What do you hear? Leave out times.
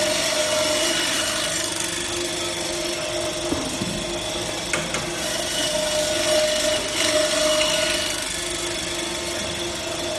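Electric meat band saw running with a steady hum while its blade cuts through frozen meat.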